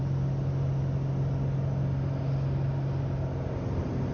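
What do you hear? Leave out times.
Cessna 182A Skylane's six-cylinder Continental O-470 piston engine running steadily.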